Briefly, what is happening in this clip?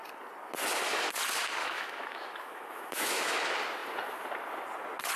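Multi-tube consumer firework cake firing aerial shots.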